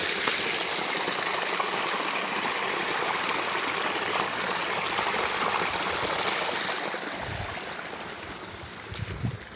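Spring water pouring from a bamboo spout and splashing into a muddy hollow: a steady rush of water. It fades away over the last few seconds, with a few low bumps near the end.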